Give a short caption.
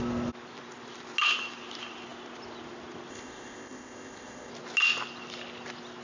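Metal baseball bat hitting pitched balls.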